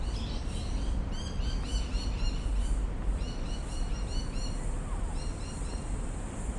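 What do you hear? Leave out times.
Small birds chirping in short repeated bursts of high notes.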